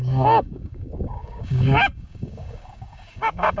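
Short reed goose call blown in Canada goose honks: two loud honks that break upward in pitch from a low note, then a quick run of about four clucks near the end.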